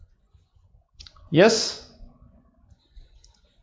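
A man's voice saying a single drawn-out "yes" with rising pitch, with a few faint clicks before and after it.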